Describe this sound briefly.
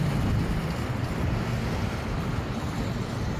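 Road traffic at a busy junction.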